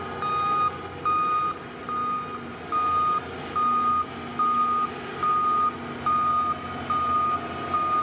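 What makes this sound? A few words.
straddle carrier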